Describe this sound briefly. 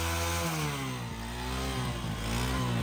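Honda CD 70's small single-cylinder four-stroke engine being revved in place.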